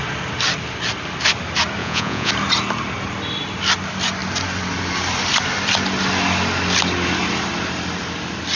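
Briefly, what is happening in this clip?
Large knife chopping and shaving the husk off a young coconut on a wooden chopping board: a run of sharp, irregular chops and scrapes over a steady low rumble.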